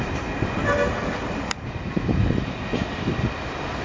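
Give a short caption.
Passenger coaches rolling past on the track, their wheels clattering irregularly over rail joints.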